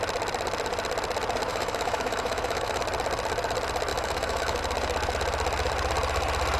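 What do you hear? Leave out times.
Narrowboat's engine running steadily as the boat motors through a low concrete culvert.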